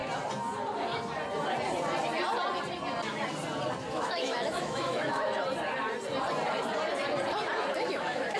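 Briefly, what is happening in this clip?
Many voices talking at once in a large, crowded room: dense, overlapping chatter with no single voice standing out.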